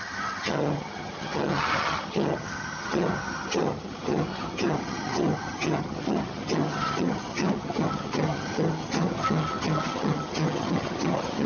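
DR class 52 two-cylinder steam locomotive (52 8039) starting a freight train. Its exhaust chuffs come about a second apart at first and speed up steadily to roughly three a second as it gathers speed. Steam from the open cylinder drain cocks hisses throughout.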